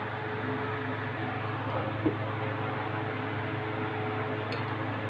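Steady hiss and hum of vegetables and noodles stir-frying in an aluminium wok over a gas burner, with one sharp knock about two seconds in, likely the spatula striking the wok.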